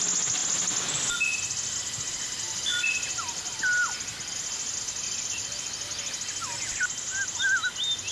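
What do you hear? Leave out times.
Forest ambience.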